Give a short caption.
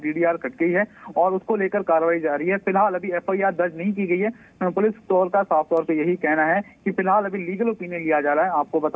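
A man's voice speaking without pause over a telephone line, narrow and thin-sounding with the high end cut off.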